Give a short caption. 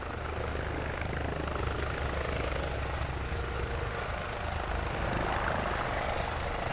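Airbus Helicopters EC135 P2 (H135), a twin-turbine helicopter with a Fenestron tail rotor, hovering low and air-taxiing: continuous rotor and turbine noise with a steady whine.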